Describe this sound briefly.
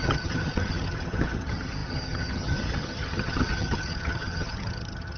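Yeti SB6 mountain bike riding down rocky dirt singletrack. Tyres rumble over the ground, with scattered clatters from the chain and frame on bumps and wind on the microphone. A thin, steady high buzz stops and starts, typical of the rear hub freewheeling while coasting.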